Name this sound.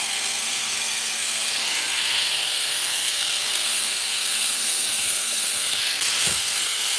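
angle grinder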